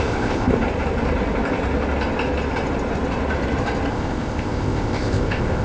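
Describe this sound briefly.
Steady low rumble and hiss of background noise.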